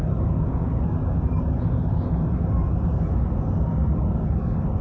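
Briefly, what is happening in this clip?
Steady low rumble inside the cabin of an Airbus A350-900, from its Rolls-Royce Trent XWB engines and the airflow, on approach with the flaps extended.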